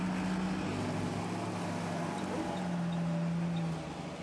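Jeep engine running with a steady drone that changes pitch a few times and eases off a little near the end, over a steady hiss of wind and tyre noise.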